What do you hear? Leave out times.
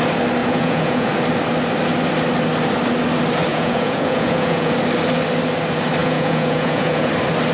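John Deere S690 combines running steadily under load while harvesting wheat: a constant drone of diesel engine and threshing machinery with several steady hum tones.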